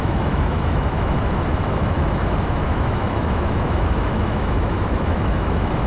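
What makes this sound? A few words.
cricket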